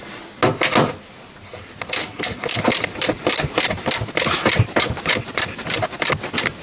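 Socket ratchet wrench clicking as its handle is swung back and forth to turn a stabilizer-bushing bracket bolt: a couple of clicks about half a second in, then a steady run of about four to five clicks a second.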